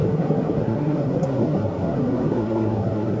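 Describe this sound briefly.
Steady cabin roar of a Bombardier CRJ700 in flight on approach, its rear-mounted turbofans and the rushing airflow heard from inside the cabin, with a steady hum under the noise.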